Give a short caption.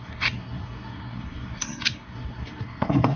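Small metallic clicks and clinks as the wing nuts and washers on the threaded steel rods of wooden wheel clamps are handled and tightened by hand.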